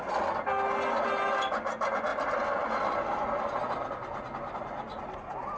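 Street noise with a blaring horn-like tone for about a second early on and a rough scraping noise. Near the end a rising, whooping alarm tone begins.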